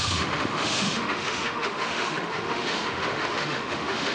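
Steam train running: regular hissing chuffs over a steady rumble and clatter of wheels on the rails.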